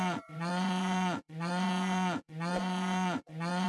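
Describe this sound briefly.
Cow mooing.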